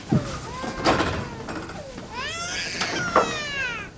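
An infant crying in wails, faint at first, with a long, louder wail from a little past two seconds in that rises and then falls away. A soft thud comes about a third of a second in.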